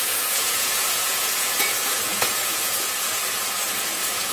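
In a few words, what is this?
frying food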